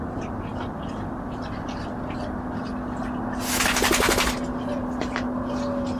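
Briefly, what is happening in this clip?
Dog moving on a leather couch: two short bursts of rapid scuffing and rubbing as its body shifts against the leather cushions.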